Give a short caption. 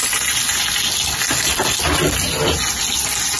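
Steady bubbling hiss of a pot of basmati rice and green peas at a full boil on a gas burner, with the rice now cooked through.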